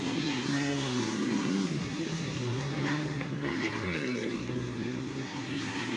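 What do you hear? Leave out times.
Several motocross bikes racing around a dirt track, their engines revving up and dropping off again and again as they go through the gears, jumps and corners, so the pitches overlap and keep rising and falling.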